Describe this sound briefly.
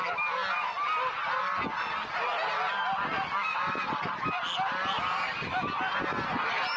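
A flock of domestic geese honking, many calls overlapping without a break.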